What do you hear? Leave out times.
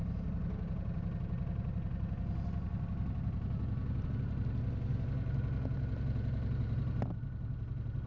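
Suzuki Carry DD51T kei truck's small three-cylinder engine idling steadily, heard from inside the cab.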